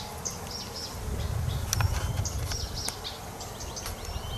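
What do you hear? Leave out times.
Songbirds singing in short high chirps over insects buzzing.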